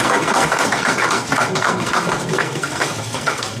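Applause from a small group of people, many separate hand claps overlapping, thinning slightly toward the end.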